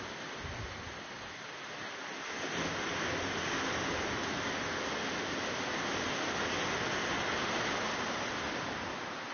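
Steady rushing of ocean surf, growing louder about two and a half seconds in.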